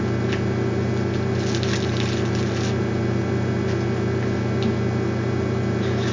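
Steady low hum of room tone and recording noise, with a few faint clicks and soft handling sounds scattered through it, a small cluster of them about one and a half to two and a half seconds in.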